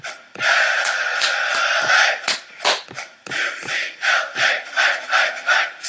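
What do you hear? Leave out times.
Hands clapping, about a dozen claps at uneven spacing, with a hissing, breathy noise between many of them.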